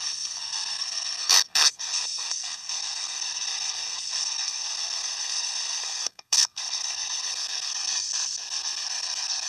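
Ghost-hunting spirit box sweeping radio stations: a steady wash of radio static hiss, chopped by brief breaks about one and a half seconds in and again past halfway.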